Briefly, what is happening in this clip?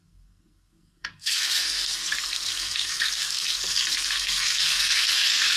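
Marinated chicken pieces going into hot oil in a metal karahi.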